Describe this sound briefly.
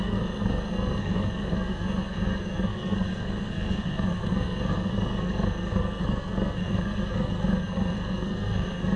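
Diesel engine powering a circle sawmill, running at a steady speed with no load change.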